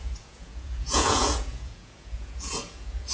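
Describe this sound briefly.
A person slurping thick instant ramyeon noodles from chopsticks in four loud sucking slurps, the last one the longest.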